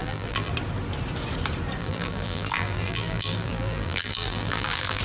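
Quaker parrot bathing in a plastic water bowl, splashing and fluttering its wings in the water. Scattered splashes and light clinks, with two sharp clicks close together about four seconds in and a longer splashing rush just after.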